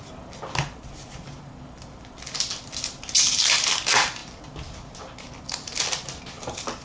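A trading card pack's thin plastic wrapper crinkling and tearing as it is pulled open by hand, loudest about three to four seconds in, with a few light clicks of cards being handled.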